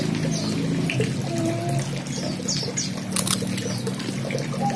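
Steady trickling of water in a backyard fish pond, with small birds giving short high chirps now and then. A couple of sharp clicks about three and a half seconds in.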